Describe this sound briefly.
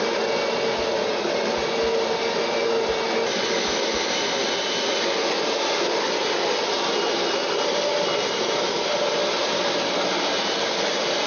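Electric hand mixer running steadily at an even pitch, its beaters whipping boiled potatoes with butter and milk into mashed potatoes in a stainless steel bowl.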